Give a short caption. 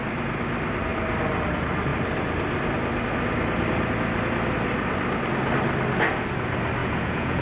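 Forklift engine running steadily while it lifts and backs away with a stack of plastic fish crates, with a few short knocks along the way.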